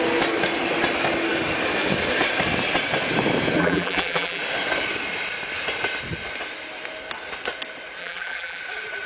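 Passenger coaches of a train rolling past at speed, a dense rush of wheels on rail with a thin steady whine, and sharp clicks over the rail joints. The noise falls away steadily as the tail of the train moves off.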